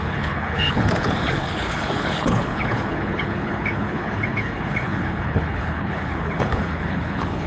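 Steady outdoor background noise in a concrete skatepark, with one loud thump about two seconds in, a few lighter knocks earlier, and several faint short high chirps.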